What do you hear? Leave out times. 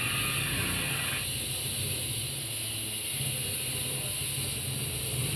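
A steady low engine-like hum with a constant hiss over it, holding even throughout.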